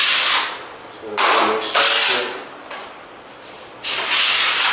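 Steel taping knife scraping joint compound along drywall: about four separate rasping strokes, the two around the middle the loudest.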